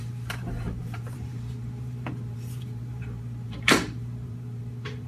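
A sharp knock about four seconds in, as the hand-held ultrasound sound head is set down into a plastic tub of water, with a few faint handling clicks. A steady low hum runs underneath.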